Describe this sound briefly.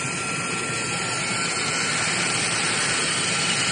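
CNC flatbed fabric cutting machine running as its cutting head travels over blackout fabric: a steady rushing noise with a thin, steady whine.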